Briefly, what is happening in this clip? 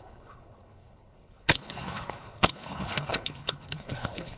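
Rifle shots.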